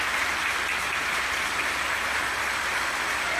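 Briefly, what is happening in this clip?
Audience applauding: dense, steady clapping that holds at an even level.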